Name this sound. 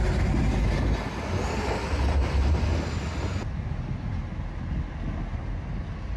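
tractor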